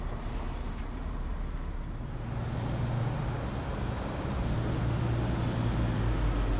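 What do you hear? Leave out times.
Loaded diesel logging trucks passing close by one after another, engines running with a heavy low rumble and tyres on the road, easing briefly between trucks.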